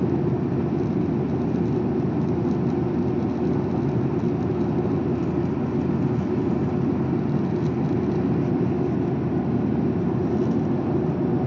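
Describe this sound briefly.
Steady cabin noise inside a Boeing 737-800 climbing out after takeoff: the even drone of its CFM56-7B jet engines mixed with the rush of airflow past the fuselage. The noise is heaviest in the low range and stays the same throughout.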